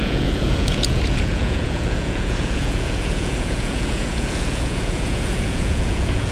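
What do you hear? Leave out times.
Wind buffeting the microphone over a steady rush of water spilling from a culvert outflow into a ditch.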